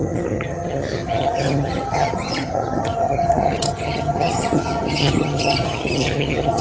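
Small birds chirping and calling in garden trees, a steady scatter of short high notes that is busiest in the middle of the stretch.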